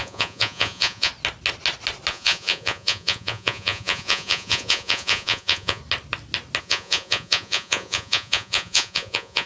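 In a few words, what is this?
massage tools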